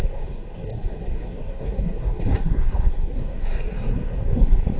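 Steady low rumble of a car heard from inside the cabin, with a few light clicks.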